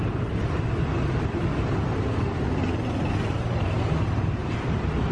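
Steady low rumble of street traffic and engines running.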